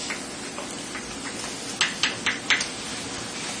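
Chalk tapping and scratching on a blackboard while writing: a string of short, light clicks, most of them between about two and three seconds in, over a steady room hum.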